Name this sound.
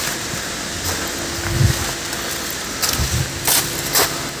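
footsteps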